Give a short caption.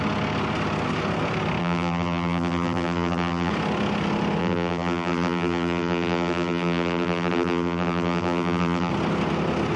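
Tow-behind wood chipper's engine running at a steady speed.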